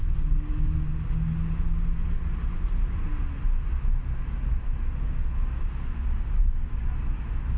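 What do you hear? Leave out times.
City bus in motion, heard from inside: a steady low rumble of engine and road noise.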